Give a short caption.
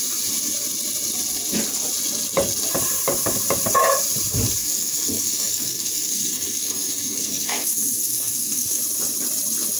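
Butter sizzling in a hot frying pan: a steady hiss with scattered crackles and pops.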